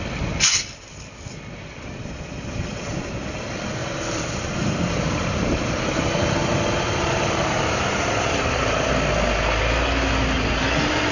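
Fire truck engine running with a fire hose spraying water, a steady rushing noise that builds about four and a half seconds in; a sharp click about half a second in.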